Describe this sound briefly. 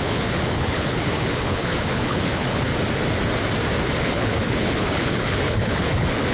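Waterfall pouring into its plunge pool: a steady, loud rush of falling water.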